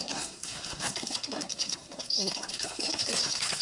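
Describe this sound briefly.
Domestic pigeons cooing, with low coos coming again and again, mixed with scattered light taps.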